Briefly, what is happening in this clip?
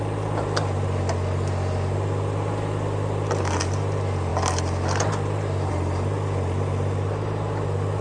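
Excavator engine running steadily under work, with scattered sharp knocks and cracks as the toothed bucket digs out dead tree roots.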